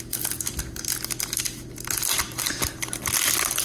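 Crinkling of a hockey card pack's foil wrapper and cards being handled: scattered crackles that grow denser and louder in the last second or so.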